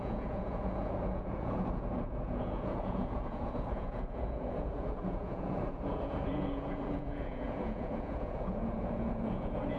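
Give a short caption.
Steady engine hum and tyre noise of a car driving along a road, heard from inside the cabin.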